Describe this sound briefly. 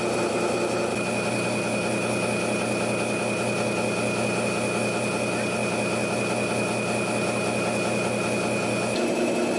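CNC gear-cutting machine running as its rotating tool machines the teeth of a large spiral bevel gear.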